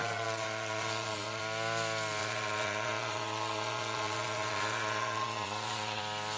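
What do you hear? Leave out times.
Backpack brush cutter's small petrol engine running at high speed while cutting grass.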